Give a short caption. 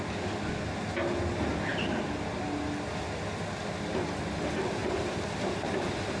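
High-reach demolition excavator running steadily while its hydraulic crusher jaw bites into a concrete floor slab, with scattered cracks and knocks of breaking concrete and a few short squeals.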